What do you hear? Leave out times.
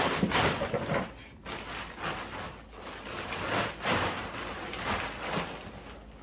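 Intermittent handling noise.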